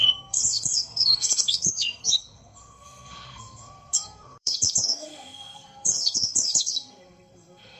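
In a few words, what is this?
white-eye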